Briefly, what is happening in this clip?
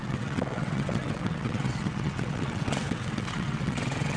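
Trials motorcycle engine running steadily at low revs, with scattered sharp knocks and clatter as the bike is ridden over logs and rocks.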